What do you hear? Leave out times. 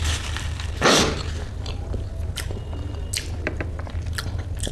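Close-miked biting and chewing of a crisp deep-fried kachori, a run of irregular crunches and mouth clicks.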